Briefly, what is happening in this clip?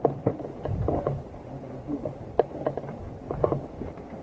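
Mountain bike rolling over a rough dirt trail: irregular clicks, taps and knocks as the bike and its handlebar phone mount rattle over the bumps, with the tyres crackling on the ground.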